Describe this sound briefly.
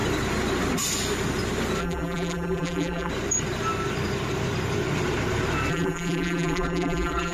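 Tourist land train's engine running steadily as it tows its carriages along the road, heard from on board.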